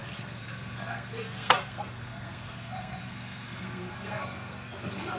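A steel ladle clinks once against the cooking pan about a second in, over a steady low hum.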